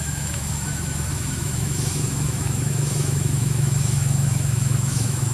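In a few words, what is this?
engine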